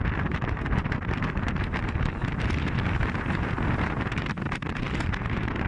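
Wind buffeting the microphone over the steady running and road noise of a vehicle driving on a rough gravel mountain road, heard from on board.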